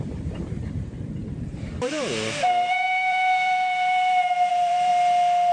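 Low rumble of a narrow-gauge train rolling past, then a steam locomotive's whistle wavers in pitch as it opens and holds one long steady blast of about four seconds, lifting slightly in pitch as it ends.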